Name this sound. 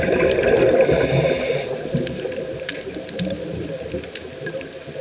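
diver bubbles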